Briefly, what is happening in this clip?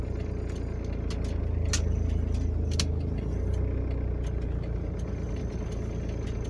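Low steady rumble of a car idling, heard from inside the cabin, with traffic passing close outside.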